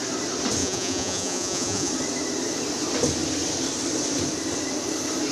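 Automatic sheet-fed screen printing machine running, a steady mechanical noise with a few light knocks as it cycles.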